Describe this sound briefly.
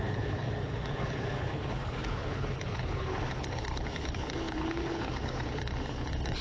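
Semi-truck tractor's diesel engine running while the truck moves.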